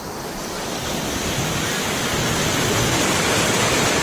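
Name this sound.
ocean surf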